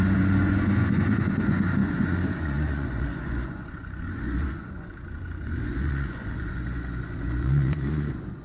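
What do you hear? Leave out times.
Off-road 4x4's engine running and being revved.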